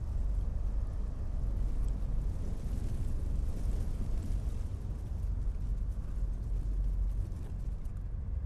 Rue de l'Arnière, Orgerus, France - Wheat field still green, growing about 20 centimeters in April
The wind came from the west-south west.
The fields are still green and fresh.